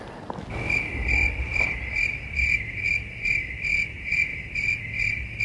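An insect chirping steadily: one high-pitched chirp repeated about three times a second, starting about half a second in, over a faint low rumble.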